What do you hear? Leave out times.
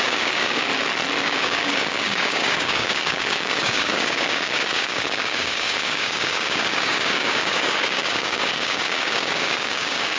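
Heavy monsoon rain pouring steadily onto flooded fields, standing water and a wet road.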